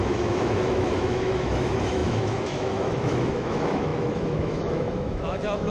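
London Underground tube train running at speed along the platform and pulling out into the tunnel: a loud, steady rumble with a whine that climbs slowly in pitch as the train accelerates.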